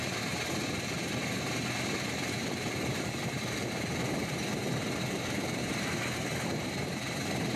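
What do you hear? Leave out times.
Furukawa PCR 200 pneumatic crawler rock drill hammering a blast hole into rock, a steady rapid pounding over an engine drone.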